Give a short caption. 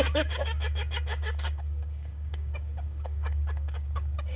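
Laughter.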